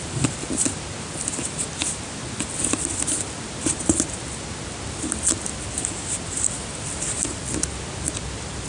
Handing a plastic bottle in a small room~